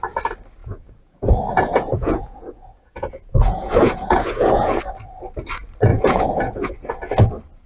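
Combination pliers biting on a worn steel bar stud of a chainsaw crankcase and turning it out, the jaws grating on the threads in repeated short bursts, one per turning stroke. The stud is freeing up after being held by thread locker, and the jaws are chewing metal shavings off it.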